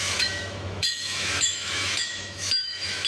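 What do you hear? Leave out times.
Hand hammer forging a red-hot spearhead on an anvil: repeated metal-on-metal strikes, each ringing briefly, over a steady low hum.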